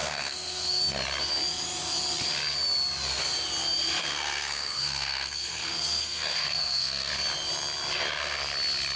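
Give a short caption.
Radio-controlled model helicopter flying aerobatics: a high-pitched rotor and motor whine that wavers in pitch, with the rotor noise sweeping up and down as it flips and passes.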